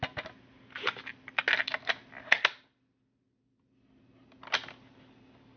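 Clicks and clatter of a cassette player being handled and started: buttons pressed and the mechanism engaging. After a pause and a single click, the cassette begins to play with a steady faint tape hiss and a low hum before the recording's sound starts.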